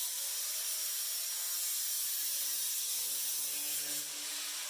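Angle grinder with a cutting wheel cutting through aluminum diamond plate: a loud, steady high hiss with a wavering whine, easing off a little near the end.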